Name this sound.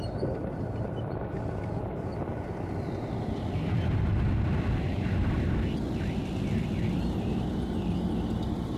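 armoured vehicle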